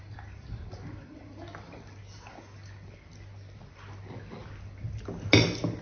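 Cutlery on plates while children eat: faint small clinks and scrapes, then one loud sharp clink of a metal fork or spoon against a plate near the end, over a low steady hum.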